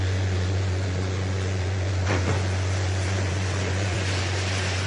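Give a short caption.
Truck-mounted borewell drilling rig running steadily: a deep engine and compressor drone under the hiss of air blowing cuttings and water up out of the bore.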